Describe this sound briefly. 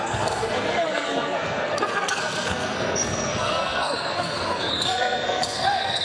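Game play in a basketball gym: a basketball bouncing and sneakers giving short high-pitched squeaks on the hardwood floor, with indistinct shouts from the players, all echoing in the large hall.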